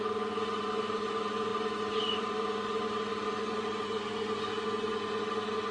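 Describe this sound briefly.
Incubator fan motor running with a steady hum.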